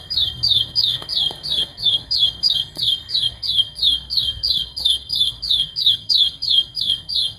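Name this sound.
prinia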